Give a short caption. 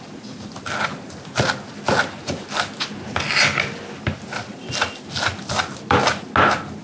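Chef's knife mincing bacon on a cutting mat.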